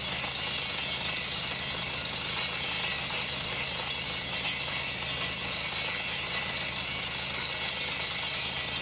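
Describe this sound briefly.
Truck-mounted borehole drilling rig air-drilling a well: steady, rapid percussive hammering with a hiss of compressed air blowing dust out of the borehole. The rig's engine runs underneath.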